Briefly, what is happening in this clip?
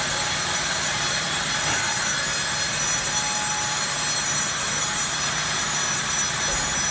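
Log band sawmill running steadily, sawing an oak log fed through the blade on a carriage.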